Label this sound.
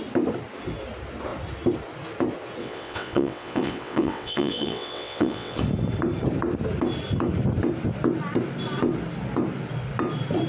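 meat cleaver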